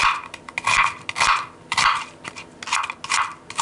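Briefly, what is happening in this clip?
Wet squelching of seasoned pork and onion being mixed by hand.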